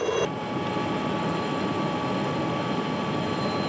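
Helicopter rotor and engine noise, a steady, dense rush with a fast fine flutter and a few steady whining tones. It sets in sharply about half a second in and then holds at an even level.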